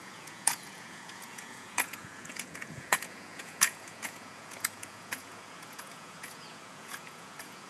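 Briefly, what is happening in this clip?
Metal underarm crutches knocking and tapping on a concrete sidewalk as a person walks on them.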